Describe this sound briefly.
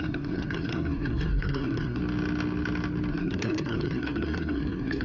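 Steady hum of a small electric motor with two held tones, one low and one a little higher, running without change.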